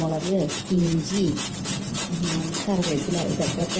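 Beetroot being grated on a stainless steel box grater: rapid, regular scraping strokes of the vegetable against the metal grating holes.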